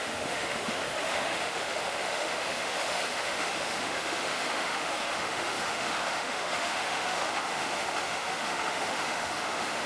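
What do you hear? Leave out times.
Icebreaker Taymyr's bow crushing and grinding through pack ice.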